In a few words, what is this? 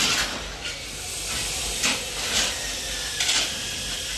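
shovel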